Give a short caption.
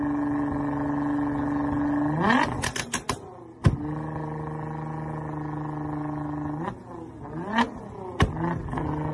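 Nissan GT-R R35 twin-turbo V6 being revved while parked.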